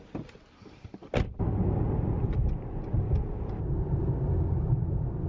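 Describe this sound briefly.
A few light knocks and clicks.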